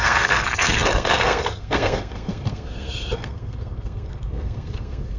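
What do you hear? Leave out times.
Scraping and rubbing noises from handling, in spells.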